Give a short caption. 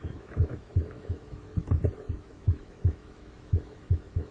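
Irregular dull low thumps, about a dozen, from a computer mouse and keyboard being worked on the desk and knocking through into the microphone, over a faint steady hum.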